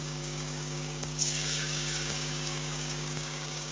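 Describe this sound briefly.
Batter-coated potato slices deep-frying in hot oil in a steel kadhai.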